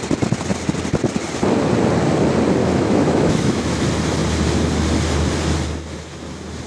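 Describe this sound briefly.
Sea noise: wind buffeting the microphone and rushing water.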